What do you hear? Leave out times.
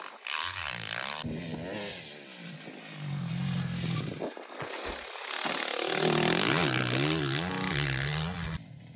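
Motocross dirt bike engines revving hard, the pitch climbing and falling again and again as the throttle opens and closes.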